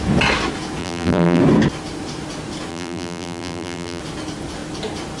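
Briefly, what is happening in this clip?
A few light clinks.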